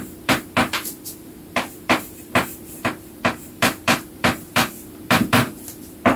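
Chalk tapping and scratching on a blackboard as the strokes of a Chinese character are written: a quick series of short, sharp ticks, about three a second, with small uneven pauses between them.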